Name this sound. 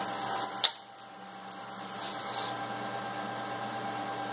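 milling machine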